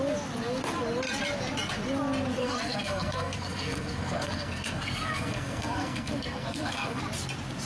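Ambient sound at a baseball field: background voices of players and onlookers calling and talking, broken by a few sharp knocks, the loudest about half a second in.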